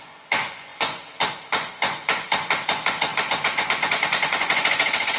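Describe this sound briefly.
A series of sharp clicks or taps, each with a short ringing decay.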